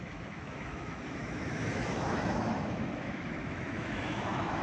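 Road vehicle noise swelling about two seconds in and staying loud, like a vehicle passing close by on the road.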